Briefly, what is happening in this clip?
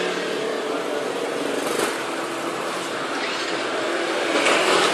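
Motorcycle and street traffic noise that swells louder several times as engines pass, mixed with the gritty scrape of a stone pestle (ulekan) grinding in a stone mortar (cobek).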